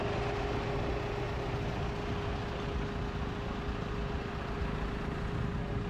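Mitsubishi Pajero off-roader's engine running steadily with a rough low rumble and a constant whine held over it.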